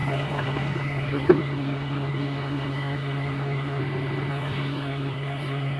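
Steady low machine hum over a pot of meat sauce simmering on a gas stove, with a light click about one and a half seconds in.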